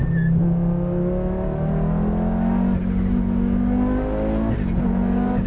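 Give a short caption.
Audi Sport Quattro S1's turbocharged five-cylinder engine, heard from inside the cabin, pulling hard through the gears.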